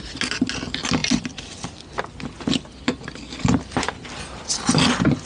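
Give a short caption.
Irregular metallic clicks, clinks and light scrapes as a moped's front drum-brake backplate is worked by hand, its brake shoes and return springs being prised out.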